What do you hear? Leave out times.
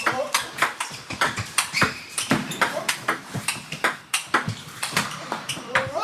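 Table tennis ball clicking off bats and table in fast doubles rallies, two spells of quick irregular hits.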